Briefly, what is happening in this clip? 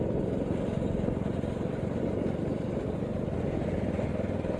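Motorcycle riding at a steady pace: the engine running under wind rush on the rider's microphone, a loud, even rumble.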